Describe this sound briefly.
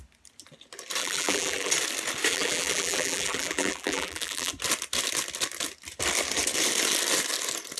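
Small LEGO pieces poured and shaken out of thin plastic bags, clattering into a plastic storage bin, with the bags crinkling as they are emptied. There are a few short pauses between bags.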